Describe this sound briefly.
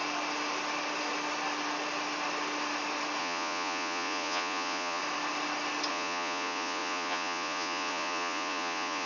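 A steady mechanical hum with a constant pitch.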